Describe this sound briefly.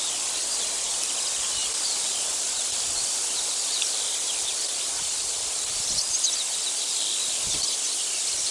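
Outdoor ambience: a steady rush of wind through leaves, with many short, faint chirps of small birds.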